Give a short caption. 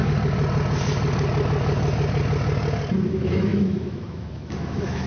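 Diesel pickup truck engines working hard in a mud hole while the tyres churn through mud.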